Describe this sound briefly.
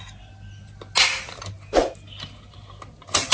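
Scattered clicks, taps and knocks of a screwdriver and hands working on an open cassette deck's metal chassis, with a few sharp knocks louder than the rest.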